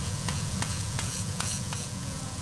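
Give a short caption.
Cubes of beef steak sizzling on a hot iron griddle plate.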